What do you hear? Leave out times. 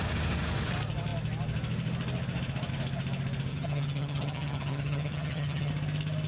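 Turbocharged pulling-tractor engine of a red International Harvester at full throttle hauling a pulling sled. Its note wavers up and down as the tractor hops, and a whine climbs in pitch.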